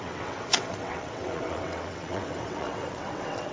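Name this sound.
background noise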